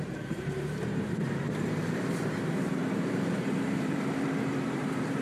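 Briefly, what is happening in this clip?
Toyota 4Runner engine heard from inside the cab as it crawls over a rutted dirt trail.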